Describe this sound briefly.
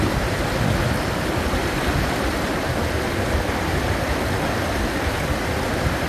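River water rushing steadily over rocks in shallow rapids, an even hiss.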